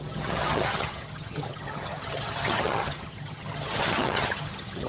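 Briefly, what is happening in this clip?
Digging around the roots of a santigi shrub in beach sand.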